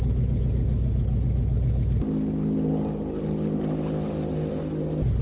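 Amphibious car's engine running on the water: a deep rumble that switches abruptly about two seconds in to a steady, higher engine note, then back to the deep rumble near the end.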